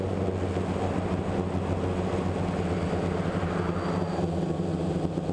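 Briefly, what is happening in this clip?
DJI Phantom quadcopter's electric motors and propellers buzzing steadily in flight, recorded close up from a camera on the drone itself.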